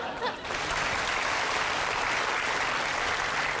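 Studio audience applauding, a steady clapping that builds up about half a second in and carries on.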